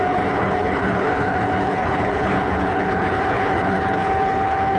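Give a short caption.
Running sound of a Kintetsu 6200 series electric train under way.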